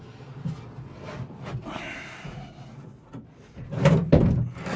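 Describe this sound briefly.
Knocks, scrapes and thumps of an Americast bathtub being shifted in its wooden-framed alcove on the plywood floor.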